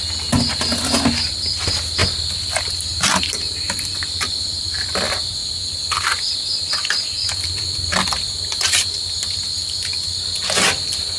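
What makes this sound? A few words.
crickets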